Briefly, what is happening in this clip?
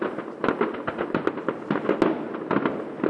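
Fireworks display: a dense, continuous crackling of bursting shells, with a few sharper bangs standing out through it.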